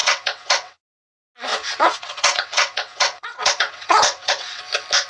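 Kitchen knife chopping an onion on a cutting board: a run of sharp, even strokes, about three a second, with a short break after about a second.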